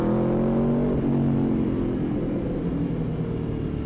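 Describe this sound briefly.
Aprilia RSV4 RF's V4 engine with a carbon Akrapovic slip-on exhaust, heard from the rider's seat while the bike is ridden along.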